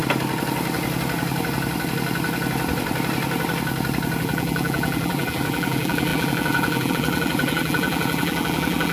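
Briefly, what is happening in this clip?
Kubota RT120 single-cylinder diesel on a two-wheel walking tractor running steadily under load as it pulls through paddy mud, growing slowly louder as it comes closer.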